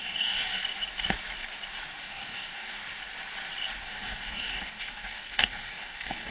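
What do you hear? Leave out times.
Mountain bike rolling down a dry dirt trail, with a steady hiss of tyre and trail noise broken by a handful of sharp knocks and rattles of the bike as it hits bumps.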